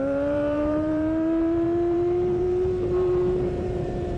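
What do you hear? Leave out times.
Yamaha R6's high-revving inline-four engine through an Akrapovic Evolution Racing exhaust, running hard as the bike is ridden, its pitch rising and falling slowly with several quick steps along the way.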